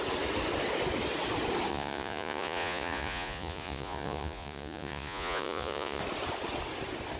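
Sea waves washing in and breaking at the shoreline, the wash swelling and easing twice, with wind buffeting the microphone.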